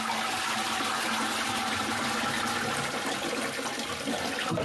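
Toilet flushing through a newly fitted Dudley 88 Turbo siphon: water rushes steadily as the cistern empties and the ball-float valve refills it, easing slightly toward the end. The siphon now flushes properly after the repair. A short thump near the end.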